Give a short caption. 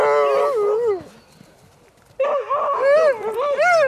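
A pack of harnessed sled huskies howling together, several long wavering howls overlapping. They howl in three bouts with short pauses between.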